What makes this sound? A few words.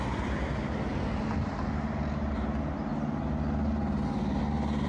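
traffic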